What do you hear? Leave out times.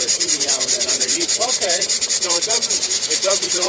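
Small model horizontal steam engine running fast, its exhaust a rapid, even chuffing hiss.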